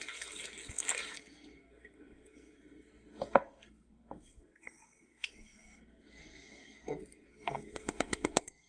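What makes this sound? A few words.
pouring liquid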